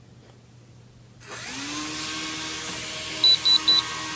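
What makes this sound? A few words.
electric motor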